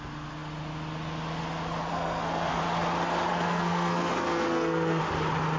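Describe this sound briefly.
Hyundai Genesis Coupe 3.8's V6 through an aftermarket cat-back exhaust, accelerating and revving in several pulls past the listener. The pitch climbs and falls back with each gear change.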